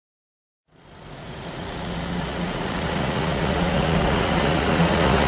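John Deere 6410 tractor's diesel engine running at a steady speed, growing louder as the tractor comes closer. It cuts in suddenly about half a second in.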